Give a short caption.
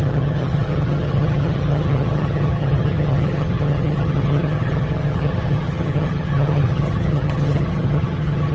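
Golf cart running along steadily, a loud, even rumble.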